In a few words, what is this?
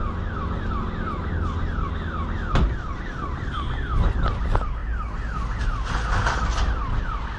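ambulance siren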